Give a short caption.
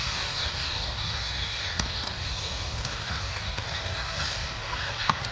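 Steam locomotive working past at the rear of a train and pulling away. Its exhaust and running noise slowly fade, with a few swells of hiss along the way.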